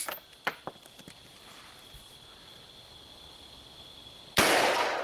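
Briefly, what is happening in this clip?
A few sharp metal clacks as the launcher's action is worked and charged.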